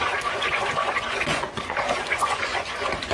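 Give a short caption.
A plastic spoon stirring liquid pancake batter of milk, egg and melted butter in a mixing bowl: a steady soft swishing and scraping, with scattered sharper knocks of the spoon against the bowl.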